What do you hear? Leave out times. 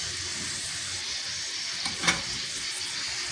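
Steady, faint hissing of water and sugar heating in a pan on the stove for sugar syrup, with a couple of faint ticks.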